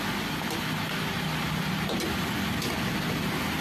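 Sliced pork intestines sizzling steadily in a metal wok while a metal spatula stirs them, with several short scrapes and knocks of the spatula against the pan.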